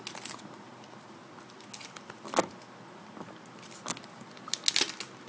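Foil trading-card booster pack wrapper being handled and opened: scattered crinkles and crackles, with a sharp crackle about two seconds in and a quick cluster of them near the end.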